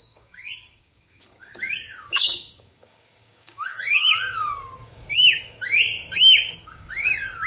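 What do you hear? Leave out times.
Rainbow lorikeet giving short, shrill whistled calls that sweep up and down in pitch.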